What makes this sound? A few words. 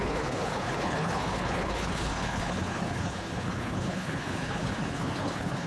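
road traffic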